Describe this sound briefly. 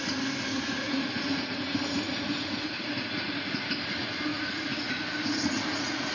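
ЭП2Д electric multiple unit running past on the tracks: wheels clicking over the rail joints over a continuous rolling rumble, with a steady hum.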